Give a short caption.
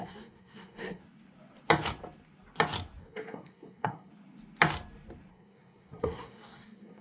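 Chef's knife chopping cucumber on a wooden chopping board.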